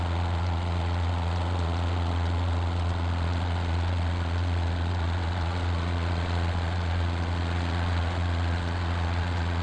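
Cessna 150's four-cylinder Continental O-200 engine and propeller droning steadily in flight, heard from inside the small cabin, with a strong low hum that holds one even pitch throughout.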